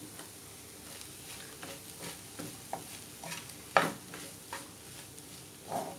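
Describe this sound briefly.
Wooden spatula stirring and scraping a squid and grated-coconut stir-fry in a frying pan, over a low steady sizzle. The scrapes and knocks come irregularly.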